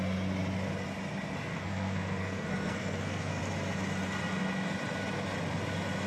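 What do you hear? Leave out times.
Kubota DC-70 Pro combine harvester running steadily under load while cutting and threshing rice.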